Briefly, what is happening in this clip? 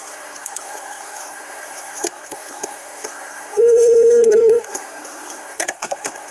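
Computer keyboard keys clicking in scattered taps and short runs as text is typed.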